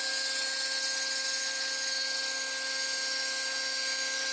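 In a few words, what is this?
table saw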